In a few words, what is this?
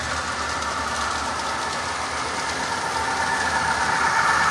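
model train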